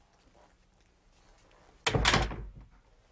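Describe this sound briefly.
A door being worked.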